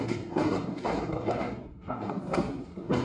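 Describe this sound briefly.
Clamp being fitted around the body of an Amiad Sigma Pro irrigation filter.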